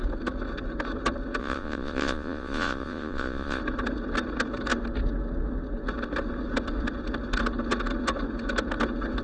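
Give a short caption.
Steady rumble and wind noise of a bicycle ride on a paved path, picked up by a camera mounted on the bike, with frequent small clicks and rattles from road vibration.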